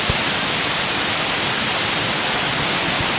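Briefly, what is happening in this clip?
Waterfall plunging over a rock ledge, heard close up as a steady, full rush of falling water and spray.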